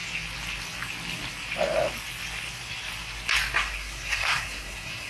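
A steel spoon clinking three times against steel spice bowls and the pot as turmeric powder is scooped and added, the clinks close together over about a second in the second half.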